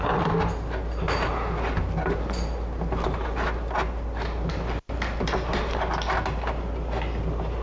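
Irregular clicks, taps and rustles of power cables and plug connectors being handled and fitted into a robot control box, over a steady low hum.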